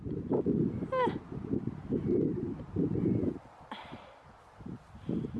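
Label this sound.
human voice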